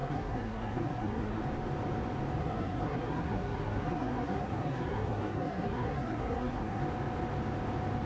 place-roof
recording-H4N Handy Recorder
situation-sound pickup from the noise of the air conditioner
techniques-stereophonic pickup
Caldas da Rainha, Portugal, 28 February 2014, 14:30